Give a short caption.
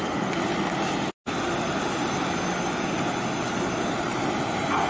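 Steady low engine drone from vessels moving in the harbour, the diesels of a tug and a container ship.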